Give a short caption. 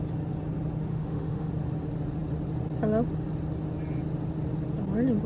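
Car idling while it warms up in the cold, heard from inside the cabin as a steady low hum.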